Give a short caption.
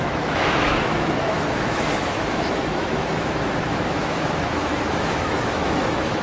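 Water washing and splashing in a boat wake, with wind on the microphone.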